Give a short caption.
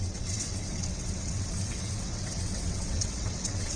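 Onion bhajiya batter deep-frying in hot oil in a kadhai: a steady frying hiss with scattered crackles and pops.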